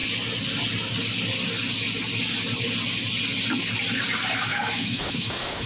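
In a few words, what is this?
water tap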